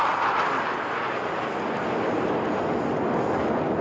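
BAE Hawk jet trainer of an aerobatic team passing low. Its higher engine whine fades during the first second into a loud, steady jet roar.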